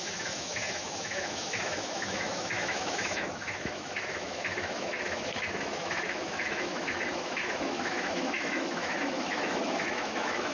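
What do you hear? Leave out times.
Small 2 ft gauge narrow-gauge steam locomotives hissing steam.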